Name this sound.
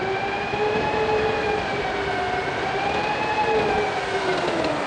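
tank engine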